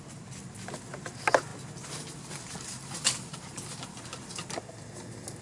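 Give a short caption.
Dogs' paws stepping and nosing through dry fallen leaves on sandy ground: faint, scattered rustling and crackling.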